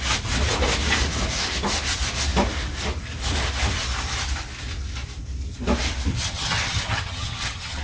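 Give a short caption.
Hands scrubbing shampoo lather into a wet dog's coat: irregular, uneven rubbing strokes.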